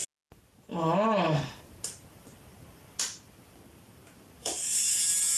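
Small electric motor of a nail drill buzzing, cut off suddenly just after the start. After a short hummed voice and a couple of faint clicks, it switches back on near the end and runs steadily.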